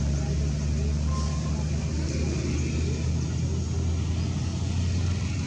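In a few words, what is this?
engine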